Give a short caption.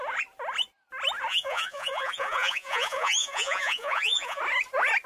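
Guinea pigs wheeking.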